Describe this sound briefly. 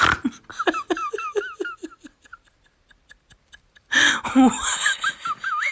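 A person laughing in two bouts.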